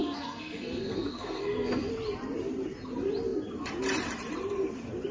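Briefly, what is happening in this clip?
Domestic pigeons cooing over and over.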